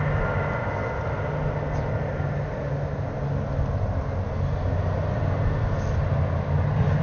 Beselich Niedertiefenbach - at the edge of a limestone quarry
ambience near limestone quarry (impatient little girl waiting for the recordist to finish)
(Sony PCM D50, DPA4060)
Germany, 28 October, 11:55